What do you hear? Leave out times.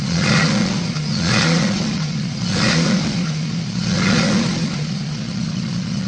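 Arctic Cat T660 snowmobile's Suzuki three-cylinder four-stroke engine idling.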